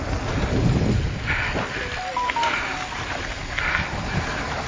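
Wind buffeting a GoPro's microphone over the rumble of a mountain bike rolling fast down a dirt trail, with a few brief high chirps about halfway through.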